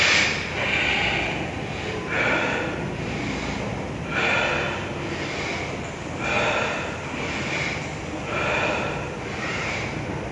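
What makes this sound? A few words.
breathing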